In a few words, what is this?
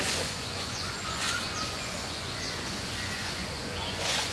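elephant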